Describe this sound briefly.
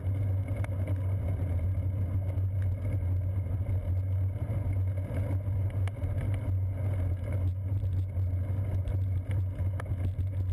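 Loud, steady low rumble of wind buffeting and road vibration, picked up by a seat-post-mounted GoPro Hero 2 in its housing on a bicycle riding along a concrete sidewalk.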